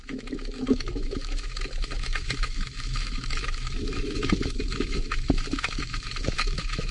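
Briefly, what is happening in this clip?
Rushing, gurgling water noise around a camera moving underwater during a night hunt for blue crabs, over a steady low rumble.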